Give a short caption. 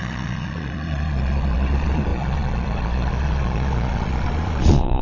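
Semi truck engine running with a steady low hum.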